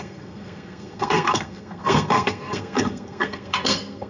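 Clinks and knocks of a watch-cleaning machine's parts basket being hung and lowered into its glass jar. There are several sharp strikes, starting about a second in.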